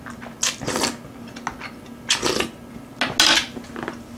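Close-miked eating sounds: chewing with the mouth full and chopsticks on dishes, heard as a few short noisy bursts. The loudest comes about three and a half seconds in.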